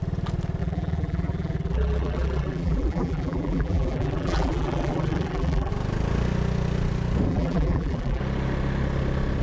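Small motorcycle engine running while riding, heard from the rider's position with wind rushing past. The engine runs at a steady beat at first, then turns louder and rougher from about one and a half seconds in.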